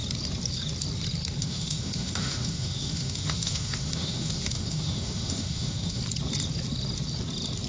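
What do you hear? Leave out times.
Steady crackling: a constant scatter of small clicks and pops over a low rumble.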